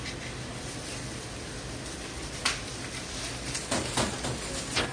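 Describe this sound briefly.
Steady low hum.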